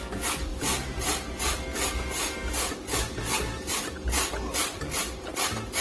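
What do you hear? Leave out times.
A lemon being rubbed against a stainless steel box grater to grate off its peel.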